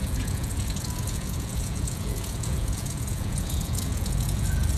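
Steady rainfall: a dense, even hiss of raindrops, with a low rumble underneath.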